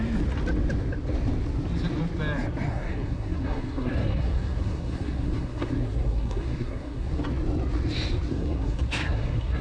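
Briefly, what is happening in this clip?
Wind buffeting an action camera's microphone as a cyclocross bike rides over a grass course.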